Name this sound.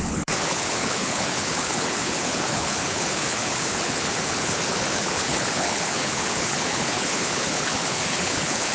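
water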